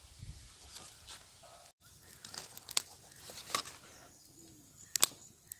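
Small red onions and chillies being handled and dropped into a coconut-shell bowl, making a few sharp light clicks and knocks, three of them spaced about a second apart in the second half.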